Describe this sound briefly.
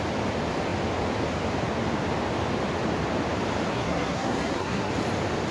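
Steady rushing of water in a large concrete sewer overflow culvert, heard as an even, unbroken roar that echoes through the concrete shafts.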